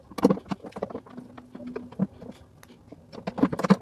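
Light, irregular clicks and taps of small metal parts: a spool-holder bracket and hex key handled against the back of a 3D printer while the holder is fitted with small screws. The taps grow busier near the end.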